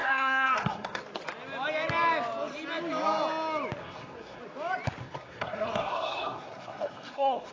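Players shouting and calling to each other during a nohejbal rally, broken by several sharp knocks of the ball being kicked and bouncing on the clay court.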